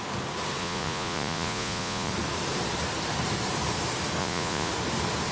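Omega ribbon blender running, its ribbon agitator churning dry, free-flowing product in the trough: a steady rushing noise with a faint steady tone.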